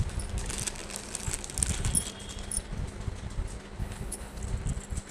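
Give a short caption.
Clear plastic packet crinkling and a beaded gold-coloured necklace set clicking lightly as it is pulled out and laid down by hand, with soft handling bumps.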